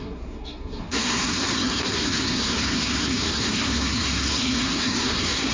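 Kitchen tap turned on about half a second in, water running steadily from it.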